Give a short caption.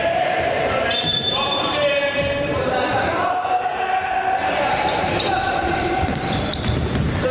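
Futsal being played on a wooden indoor court: the ball knocks and bounces off feet and floor, with voices calling out, all echoing in a large sports hall.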